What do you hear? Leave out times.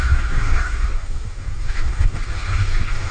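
Wind buffeting the microphone of a camera carried down a ski run at speed, with the hiss of edges scraping over packed snow that swells and fades through the turns.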